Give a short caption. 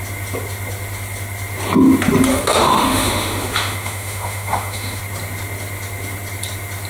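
Small handling noises from fitting two little screws to a model railway catenary mast.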